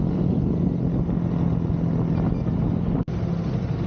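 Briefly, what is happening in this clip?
CFMoto 650NK motorcycle's parallel-twin engine running steadily as the bike is ridden.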